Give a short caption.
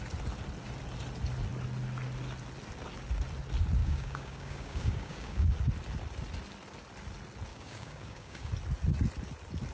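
Steady patter of light rain.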